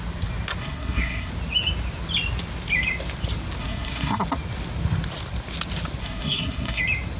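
Backyard hens pecking at a hollow wooden treat log, with scattered light clicks of beaks on wood and a few brief high chirping notes. About four and a half seconds in, a hen gives a short pulsed cluck.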